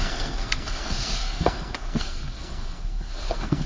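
Handling noise from a fitted baseball cap being turned over in the hands: a few light, separate taps and rustles over a steady low hum.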